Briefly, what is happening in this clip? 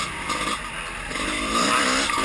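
Dirt bike engine revving up and down again and again as it is ridden along a rough trail, with scattered knocks and clatter.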